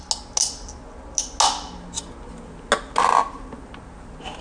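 Irregular sharp clicks and taps of eggshell and hard plastic: eggs being pricked on the pin under the egg maker's plastic measuring cup and set into its plastic egg tray. A short rattling clatter comes a little past three seconds in.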